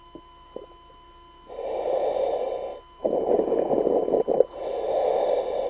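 Diver breathing inside a commercial diving helmet: three breaths of about a second each, the middle one louder and rougher, with a few faint clicks before and after.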